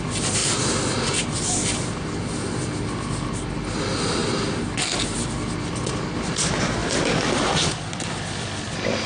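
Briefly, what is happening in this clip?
A wooden egg rubbed by hand with a yellow block, a faint, fast, steady scratchy rub of the block over the wood.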